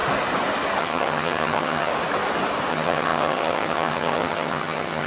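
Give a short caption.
Shallow rocky creek flowing over stones and small riffles: a steady rush of running water.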